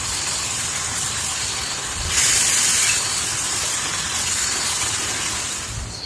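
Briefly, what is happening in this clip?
Kitchen tap running into a stainless-steel sink over oranges.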